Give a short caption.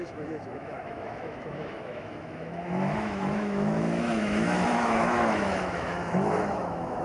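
Renault Clio rally car's engine revving hard, its pitch rising and falling again and again as the car is thrown through a tight course.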